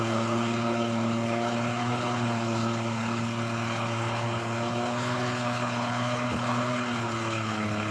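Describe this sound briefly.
Pickup truck engine revving hard in a mud bog.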